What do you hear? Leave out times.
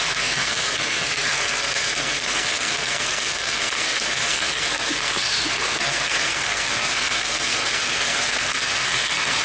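Skewered chicken pieces sizzling in butter on a hot flat griddle pan (tawa): a steady frying hiss, with a few faint clicks.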